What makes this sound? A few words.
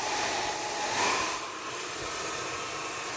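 hair dryer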